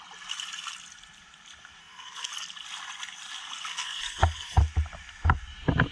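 A hand swishing and splashing through shallow water in a rock pool, a light splashing hiss. From about four seconds in it is broken by a run of short, loud low thumps.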